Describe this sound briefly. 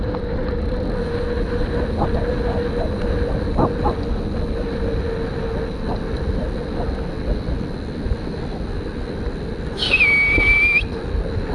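Mountain bike rolling fast along a gravel forest track: steady tyre noise on the gravel with small stones clicking and wind on the microphone.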